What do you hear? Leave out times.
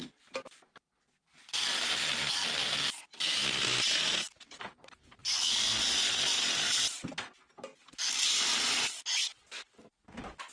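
Power tools, an angle grinder among them, working steel in a string of short clips that start and stop abruptly.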